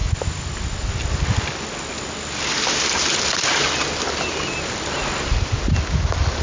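A steady high-pitched insect trill, which stops about five and a half seconds in. About two and a half seconds in comes a brief rustle with a sharp click, and a few low thumps sound near the start and again around five and a half seconds in.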